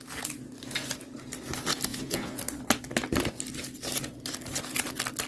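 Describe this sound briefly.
Plastic page sleeves of a sticker book crinkling and rustling as the pages are handled and turned: a steady run of irregular, faint crackles.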